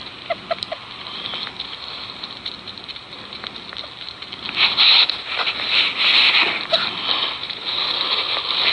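Sugar gliders eating close to the microphone: small wet clicks of chewing and licking, then a louder stretch of scratchy rustling and chewing from about four and a half seconds in.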